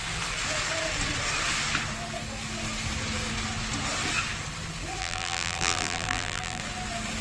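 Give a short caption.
Noodles and vegetables sizzling in a hot wok as they are tossed and stirred with a metal spatula and spoon. There are a few brief scrapes of the utensils against the pan.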